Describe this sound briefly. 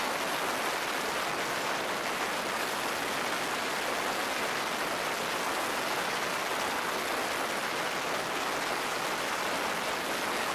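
X'Air microlight engine and propeller running steadily at high power during a static RPM check after the propeller pitch was adjusted. It is a loud, even rushing noise with no clear engine note and no change in speed. The owner finds it reaches only about 5900 rpm, not enough power.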